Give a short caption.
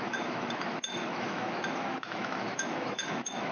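Small glass bowls clinking lightly as they are handled and tipped out, with many short, scattered clinks over a steady background hiss.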